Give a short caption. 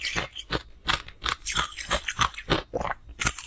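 Ice being bitten and chewed: a rapid run of sharp, crackling crunches.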